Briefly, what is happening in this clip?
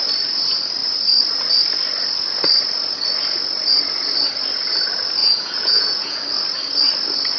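Night insect chorus, crickets trilling in a continuous, steady, high-pitched drone, with only faint scattered sounds beneath it.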